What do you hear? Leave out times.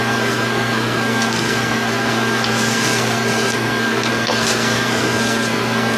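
Steady machine hum with a faint high whine over an even hiss, unchanging throughout.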